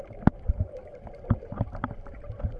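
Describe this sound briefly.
Muffled underwater sound picked up through a waterproof camera housing.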